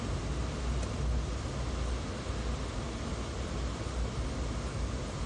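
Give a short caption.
Steady low rumble of a car on the move: engine and tyre noise at an even speed, with no change through the stretch.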